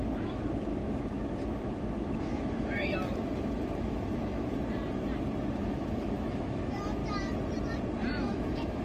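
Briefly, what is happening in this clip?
Steady running noise of a car idling, heard from inside the cabin, with short, quiet bits of voices now and then.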